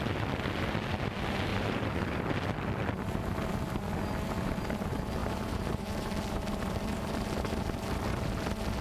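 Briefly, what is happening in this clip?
Multirotor drone's motors and propellers running steadily, heard from the camera carried on board, with wind on the microphone.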